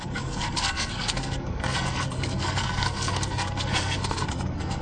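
Rapid, close-up scraping and rubbing of food packaging being handled, over a steady low hum.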